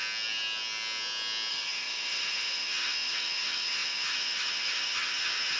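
Electric hair trimmer buzzing steadily as it is run along the hairline around a man's ear.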